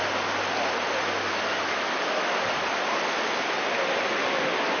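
Steady rushing hiss of ocean surf breaking, with a faint low hum underneath that stops about two seconds in.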